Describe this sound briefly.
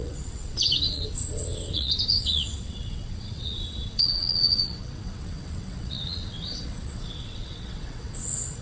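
Birds chirping: short, high calls and twittering notes in scattered bouts, over a steady low rumble.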